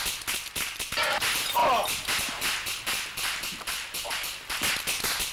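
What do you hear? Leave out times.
Pistol gunfire in a mock gunfight.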